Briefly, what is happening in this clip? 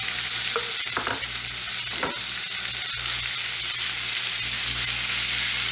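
Raw chicken chunks sizzling loudly in a hot nonstick skillet greased with cooking spray, a steady frying hiss.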